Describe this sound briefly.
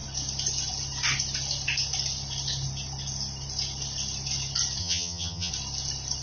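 Flour-coated fish fillets frying in hot oil: a low, steady sizzle with frequent small pops and crackles.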